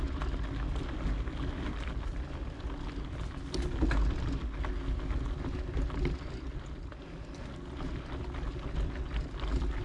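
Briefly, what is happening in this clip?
Wind buffeting an action camera's microphone during a mountain bike ride on a dirt singletrack, a steady low rumble with frequent small clicks and rattles from the bike over rough ground.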